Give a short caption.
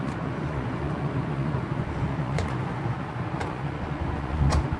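A steady rumbling background noise, with scattered light clicks and knocks from a screwdriver working the screws of a plastic laptop base panel.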